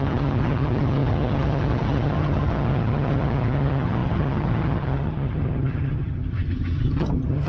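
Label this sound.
motorcycle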